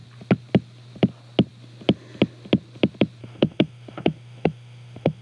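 Stylus clicking on a tablet screen while handwriting words: about twenty sharp clicks at an uneven pace of roughly three a second, over a faint steady low hum.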